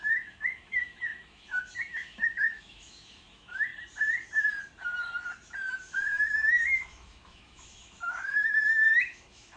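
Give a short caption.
Cockatiel singing: a run of short whistled phrases that glide up and down in pitch, broken by brief pauses.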